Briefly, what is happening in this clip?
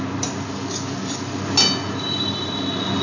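A spatula scraping and knocking in a metal kadai as spice powders are stirred into frying onion-tomato masala, with a steady sizzle underneath.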